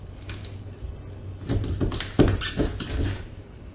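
Kitchen knife cutting through the bones of a raw whole chicken to take out the backbone: a handful of short cracks and crunches between about one and a half and three seconds in, and one more near the end.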